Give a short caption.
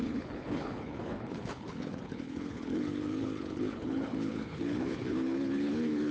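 Enduro dirt bike engine heard up close from an on-board camera, revving up and dropping off again and again as the rider works the throttle and gears over the rough dirt track, with wind and rattle over the top.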